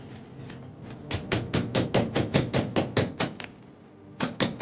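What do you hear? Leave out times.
Hammer driving a chisel into a brick wall to cut a groove for electrical conduit.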